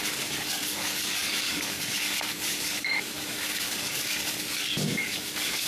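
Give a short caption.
Paint being rubbed across a primed board by hand in short repeated strokes: a faint scratchy swishing with scattered light clicks and knocks, over a low steady hum.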